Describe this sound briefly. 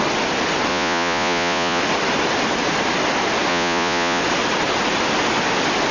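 Whitewater rapids rushing over and around large boulders, a steady, unbroken rush of water.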